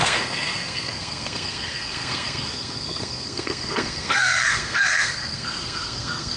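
A sharp click at the very start, then two short crow caws about four and a half and five seconds in.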